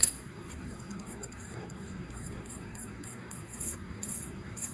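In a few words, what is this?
pencil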